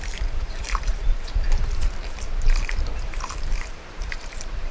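Water poured from a stainless steel pitcher onto potting soil in a planter, with scattered small crackles as it soaks in, over a low rumble.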